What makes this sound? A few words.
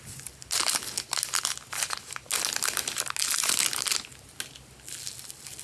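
plastic bag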